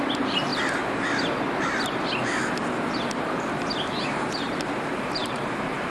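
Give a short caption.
Birds calling.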